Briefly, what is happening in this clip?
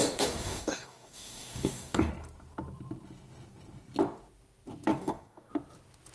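Sharp metallic clicks and knocks from work on a limited-slip differential.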